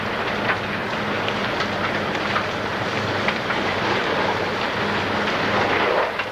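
Large wooden pallet factory fire burning: a steady roar with frequent crackles and pops, over a steady low hum, a little quieter near the end.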